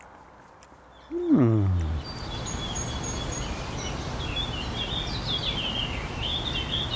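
Small birds chirping and twittering in quick high trills over a steady low rumble. They begin after a single loud tone that falls steeply in pitch, about one and a half seconds in.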